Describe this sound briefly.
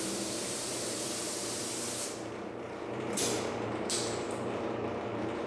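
Compressed-air gravity-feed spray gun spraying a coat of sealer onto a fiberglass camper shell.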